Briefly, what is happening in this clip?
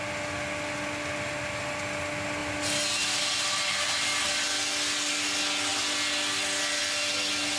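Twin-blade horizontal circular sawmill, its two electrically driven saw blades running and ripping lengthwise through a log: a steady motor hum under a loud sawing hiss.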